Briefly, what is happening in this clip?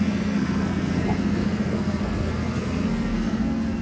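Volvo EC700 excavator's diesel engine running steadily with a deep hum, heard from inside the cab as the machine works its hydraulics to swing from the truck back to the dig.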